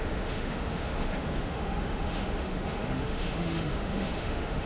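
Steady rumbling ambient noise of an airport terminal forecourt, traffic and crowd blended together, with a few faint short ticks near the middle.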